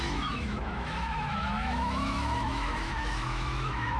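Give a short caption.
Nissan Silvia S15 drift car sliding sideways, its engine revving in repeated rising and falling sweeps over the rush and squeal of spinning tyres.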